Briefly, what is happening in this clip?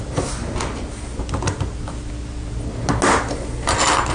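Plastic LEGO bricks clicking and clattering as they are handled and pressed onto a plate: irregular sharp clicks, some in quick clusters of several.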